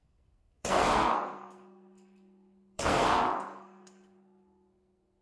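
Two shots from a Sphinx AT 2000 S 9x19 mm pistol, about two seconds apart. Each is a sharp crack with a long ringing tail echoing in the indoor range, followed by a small click about a second later.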